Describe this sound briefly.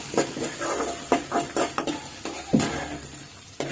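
Chopped red onions frying in an aluminium kadai, sizzling and stirred with repeated scrapes against the pan.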